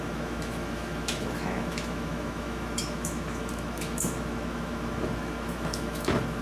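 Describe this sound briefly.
Chopped onion and pepper pieces scraped off a cutting board into a stainless steel mixing bowl: scattered light taps and clicks.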